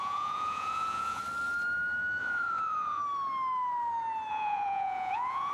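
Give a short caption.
Spartan/Smeal fire engine's siren on a slow wail.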